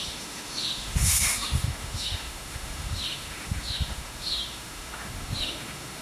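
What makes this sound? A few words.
bird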